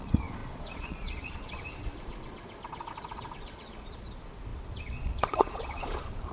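Birds calling: short swooping whistled chirps, and near the middle a quick even trill, over a low wind rumble. Two sharp knocks come through, about half a second in and near five and a half seconds in, the second being the loudest.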